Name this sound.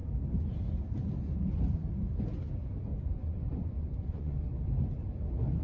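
train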